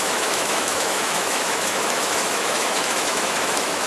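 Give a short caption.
Steady rain falling, an even hiss with the patter of individual drops striking leaves and surfaces.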